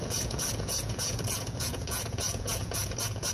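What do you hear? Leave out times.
Hand ratchet clicking steadily in a quick, even run as it drives the 8mm screws of a Briggs & Stratton lawn mower's recoil starter cover back in.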